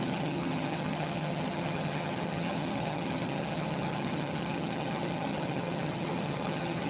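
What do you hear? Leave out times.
Piper Archer II's four-cylinder Lycoming engine and propeller droning steadily, heard inside the cabin over a broad rush of air.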